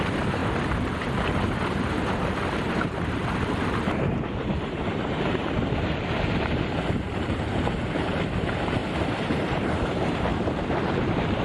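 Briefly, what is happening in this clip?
Wind buffeting the microphone over the steady rush of churning canal water, a loud, even noise with no distinct events.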